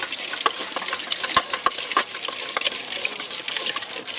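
Steel spoon stirring puffed-rice jhalmuri in a steel bowl: quick, irregular clinks and scrapes of metal on metal as the mix is tossed.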